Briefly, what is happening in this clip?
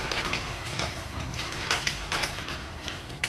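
A newspaper rustling and crackling as its sheets are picked up, opened and raised.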